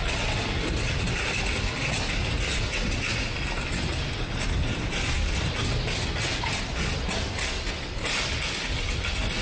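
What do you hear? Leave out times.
Footsteps clicking on a hard tiled floor while walking, over a low rumble of handling noise.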